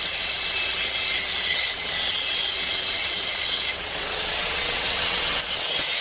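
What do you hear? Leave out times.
Corded angle grinder grinding steel bar, a loud, steady harsh grinding noise over the motor's whine.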